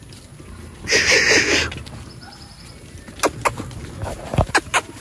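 Calves moving about a dirt yard: a short breathy rush of noise a little over half a second in, then scattered sharp clicks of steps and hooves on the ground.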